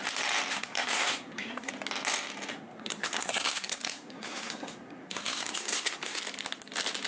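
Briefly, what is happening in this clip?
Plastic LEGO parts bag crinkling as it is tipped out, with loose LEGO bricks clattering and clicking onto a table and against each other.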